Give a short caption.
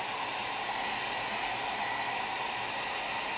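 A few light clicks.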